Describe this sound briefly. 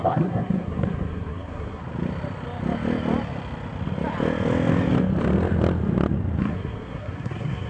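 Motorcycle engines idling and pulling away at low speed, the nearest the single-cylinder engine of a Honda CG Fan 150 fitted with an aftermarket Torbal Racing exhaust, running in a steady low rumble that swells a few times as the bikes move off. People's voices talk over it.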